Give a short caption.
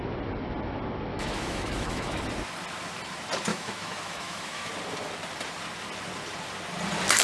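Car engine running at idle, a low steady rumble.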